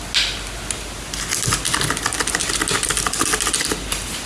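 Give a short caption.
Sharp hard-plastic clicks and snaps as small plastic lipstick tubes are handled and their caps pulled off, a dozen or so separate clicks.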